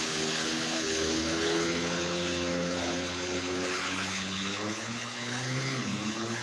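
Handheld electric power tool running on marble, its motor whining with a stack of steady tones. The pitch sags as the tool loads up against the stone near the start and again about six seconds in, then climbs back.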